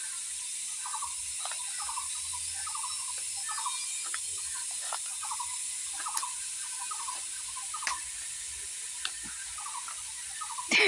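Footsteps crunching and rustling through forest leaf litter and undergrowth, about two steps a second, under a steady high hiss. Near the end comes a sudden loud burst of rustling as someone drops onto the ground among the brush.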